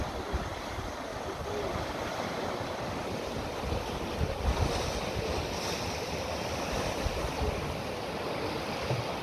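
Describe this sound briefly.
Sea surf washing and breaking around the foot of basalt column cliffs, a steady wash of water, with wind gusting on the microphone.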